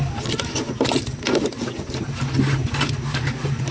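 A ladle stirring a pot of beef broth, knocking against the pot and the bones and potatoes inside several times at uneven intervals, over a steady low hum.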